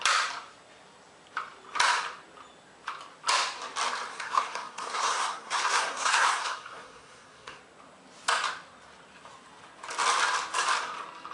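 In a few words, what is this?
toy car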